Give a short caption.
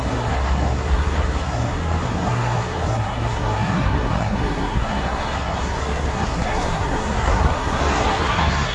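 Street traffic passing close by: a steady wash of car and truck engines and tyres on a multi-lane road.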